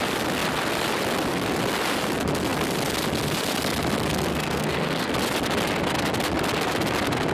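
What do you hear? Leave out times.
Baja 272 powerboat running at speed: a steady engine drone under a heavy rush of wind on the microphone and water.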